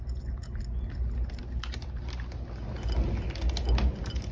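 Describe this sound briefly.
A cat crunching dry kibble.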